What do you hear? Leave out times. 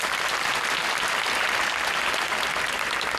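Audience applauding.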